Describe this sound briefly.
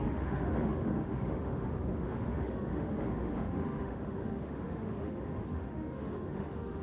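A New Orleans St. Charles Line Perley Thomas streetcar running along its track, heard from aboard.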